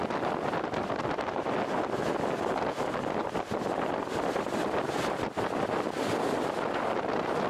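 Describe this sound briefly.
Strong wind buffeting the microphone over the steady rush of large storm waves on Lake Superior breaking against a rocky shore.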